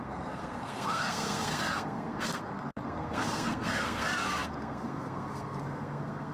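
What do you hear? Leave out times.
Cordless drill running in short bursts into a wooden board.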